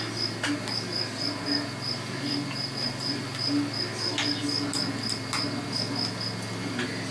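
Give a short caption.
Lock pick and tension wrench working the pins of a five-pin Vachette 2000 brass euro cylinder: scattered faint sharp metallic clicks.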